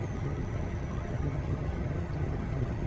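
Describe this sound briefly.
Car driving on a snow-packed street, heard from inside the cabin.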